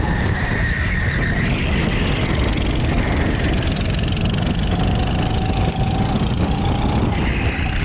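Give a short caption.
CRG racing kart's engine under power, heard onboard: its pitch climbs slowly along each straight and falls away into the corners, several times over, with a heavy rush of wind and road noise underneath.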